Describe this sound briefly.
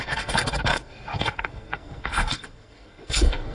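Snap-off utility knife blade cutting through an EPP foam fuselage.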